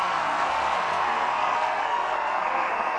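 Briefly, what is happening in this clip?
Large crowd applauding and cheering, breaking out all at once and holding steady.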